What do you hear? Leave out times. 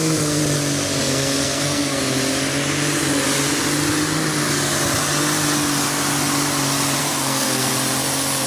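Super Stock pulling tractor's turbocharged diesel engine running flat out under load pulling the brake sled, its note wavering slightly.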